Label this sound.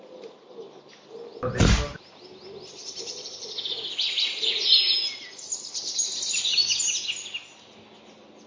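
air rifle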